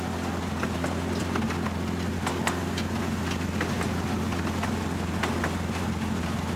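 Moving 10.25-inch gauge miniature railway train: the locomotive's engine runs with a steady low drone, with scattered sharp clicks and rattles from the wheels and carriages on the track.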